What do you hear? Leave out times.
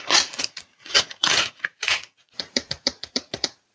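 Close crinkling and tearing of the thin foil wrapper being peeled off a Chupa Chups chocolate ball, in quick crackly bursts with short pauses.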